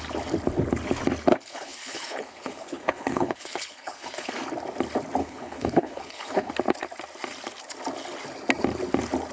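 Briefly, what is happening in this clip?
Double-bladed kayak paddle dipping and splashing stroke after stroke, with water washing against the hull of a sit-on-top fishing kayak.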